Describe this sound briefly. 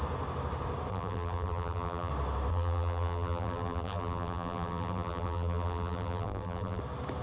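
Inside the cabin of a JR Central HC85 series hybrid diesel train pulling out of a station.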